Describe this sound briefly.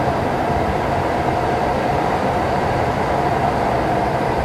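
Steady low rumble with a faint, even hum, unchanging throughout.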